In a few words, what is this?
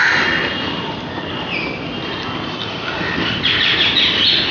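crow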